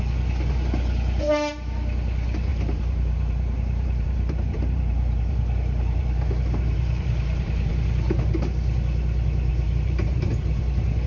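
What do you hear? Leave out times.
Miniature railway diesel locomotive running steadily as it hauls the train.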